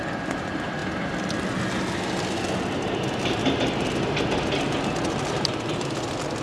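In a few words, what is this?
locomotive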